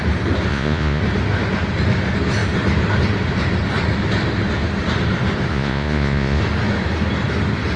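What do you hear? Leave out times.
Covered grain hopper cars of a long freight train rolling past: a steady noise of steel wheels on the rails.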